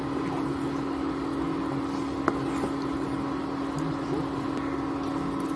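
A spatula is stirring and scraping a thick besan, sugar and coconut barfi mixture in a non-stick kadhai, over a steady hum from the cooktop. There is one short click about two and a half seconds in.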